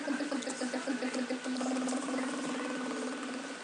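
A young child making a long buzzing, engine-like sound with her lips and voice, a rapidly pulsing drone at a steady pitch that fades near the end.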